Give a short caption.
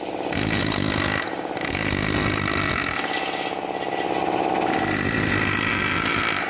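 Handheld power chisel hammering into soft white stone: a rapid, steady buzzing rattle that stops and starts again in short bursts several times as the bit cuts away chips.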